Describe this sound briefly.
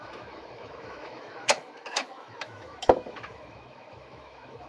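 A thin metal tool clicking and scraping against the plastic paper path of an HP DeskJet GT 5810 while working out a paper clip caught on the paper sensor, the jam behind the printer's E4 error. Scattered sharp clicks.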